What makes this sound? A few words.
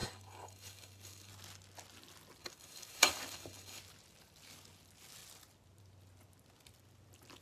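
plastic bag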